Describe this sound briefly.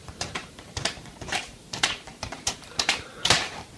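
Clear plastic packet crinkling and crackling as it is handled, in irregular little clicks.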